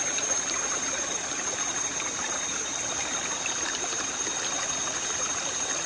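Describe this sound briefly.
Shallow rocky stream trickling over stones, a steady flow of running water.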